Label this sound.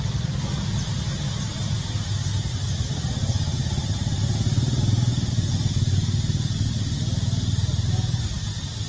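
vehicle engine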